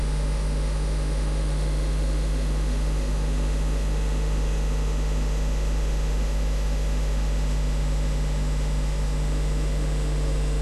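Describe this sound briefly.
Steady electrical mains hum with its higher overtones and a light hiss, unchanging throughout.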